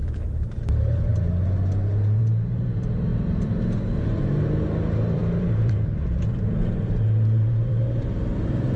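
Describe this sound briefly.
Inside the cabin of a Datsun 280Z: a few light clicks.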